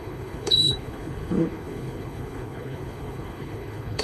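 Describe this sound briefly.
Tescom TIH303 induction hob's control panel beeping as its heat-level buttons are pressed.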